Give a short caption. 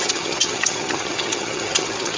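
Two eggs frying in oil in a stainless steel pan: a steady sizzle, dotted with frequent small pops and crackles.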